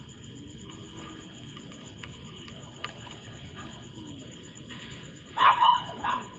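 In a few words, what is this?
dog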